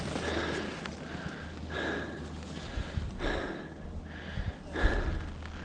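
Skis scraping and swishing through chopped-up, bumpy snow in turns, a swish about every second and a half over a steady low rumble.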